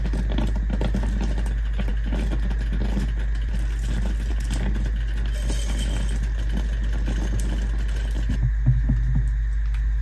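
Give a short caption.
Chicken and broth simmering in a stainless steel skillet, a faint irregular crackle over a steady low hum.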